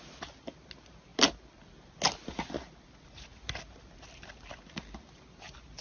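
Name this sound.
slime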